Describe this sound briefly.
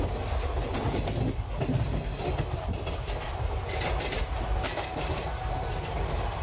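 Wheels of an Indian Railways ICF passenger coach running at speed, heard from inside the coach: a steady heavy rumble with sharp clicks as the wheels cross rail joints.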